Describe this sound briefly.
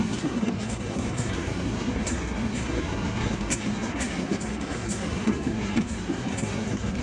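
Passenger train coaches rolling past on the tracks: a steady wheel rumble with irregular clickety-clack as the wheels cross rail joints.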